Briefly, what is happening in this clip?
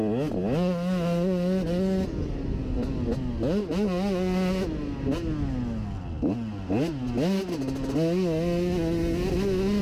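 KTM 150SX two-stroke single-cylinder engine revving up and falling back over and over as the bike is ridden and shifted through the gears, with many short thumps over it.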